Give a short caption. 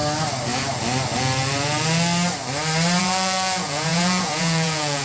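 Two-stroke top-handle chainsaw (Newest 258) with a new Husqvarna chain cutting into an old teak root.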